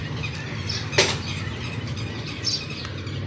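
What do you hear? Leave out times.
Cattle mooing.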